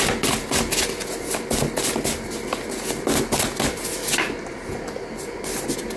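Tarot cards being handled: a run of soft, irregular flicks and taps that dies away after about four and a half seconds.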